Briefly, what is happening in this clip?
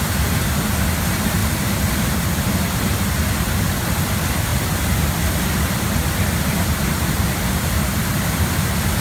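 A wide waterfall pouring over rock ledges into a plunge pool: a steady, unbroken rush of falling water, full and deep with a hiss on top.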